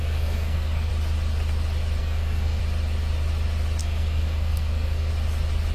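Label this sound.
diesel engine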